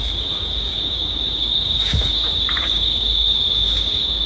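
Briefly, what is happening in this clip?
Insect chorus: a steady high-pitched drone.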